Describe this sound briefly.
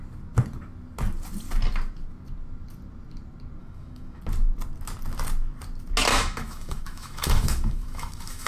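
Plastic wrap crinkling and tearing as a box of hockey cards is cut open with a knife. Card packs rustle and tap as they are lifted out and stacked on a glass counter. The sounds are irregular, with scattered sharp clicks.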